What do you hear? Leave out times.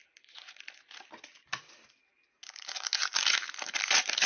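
Wrappers of Panini Contenders football card packs being torn open and crinkled by hand. It comes in bursts of crackling.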